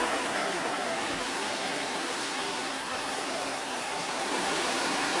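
Ocean waves washing steadily, swelling slightly near the end.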